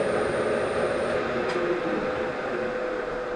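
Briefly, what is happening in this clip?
Bridgeport milling machine's end mill cutting a slot in a metal bar, over the steady hum of the running spindle.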